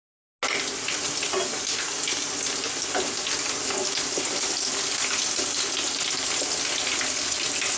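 Beef-mince chapli kebabs shallow-frying in hot oil in a nonstick pan: a steady sizzle with many scattered pops and crackles. The sound cuts in suddenly about half a second in, after silence.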